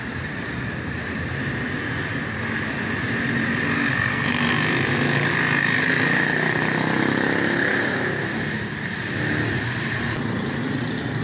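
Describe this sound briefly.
Road vehicle engine running amid traffic noise.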